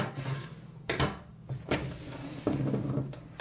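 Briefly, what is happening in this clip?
Hands handling fabric and a paper pattern on a wooden tabletop.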